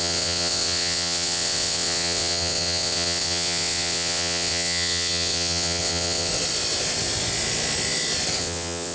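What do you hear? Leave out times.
Bench grinder running with a wire wheel brushing rust off the steel handle of an Estwing hammer, a steady scratchy whir.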